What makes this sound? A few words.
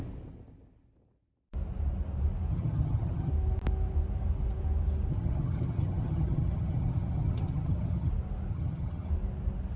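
bus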